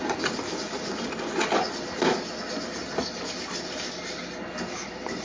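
Plastic blister packs of fishing lures and a small cardboard box being handled: light rubbing and scraping, with two sharp clacks about two seconds in.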